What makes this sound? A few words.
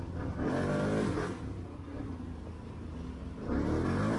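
ATV engine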